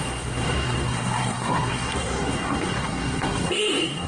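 A vehicle engine running nearby as a steady low hum, with scattered light clicks, and a short, loud vehicle horn toot near the end.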